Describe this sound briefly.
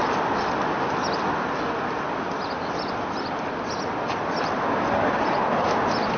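Outdoor street ambience: a steady hiss of traffic and city noise, with small birds chirping over it in many quick, high, repeated notes, and scattered light taps.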